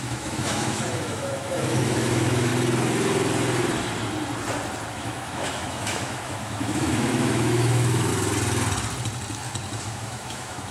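Small step-through motorbike engine running as the bike is ridden in circles with two people aboard. It grows louder twice as the bike passes close, with a few sharp clicks in between.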